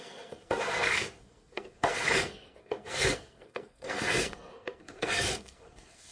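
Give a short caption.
Steel card scraper shaving the top edge of a figured white oak drawer.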